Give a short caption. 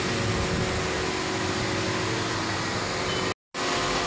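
A three-motor glass edging and beveling machine running with a steady motor hum and grinding noise.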